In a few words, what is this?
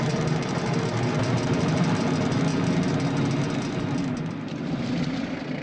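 jeep engine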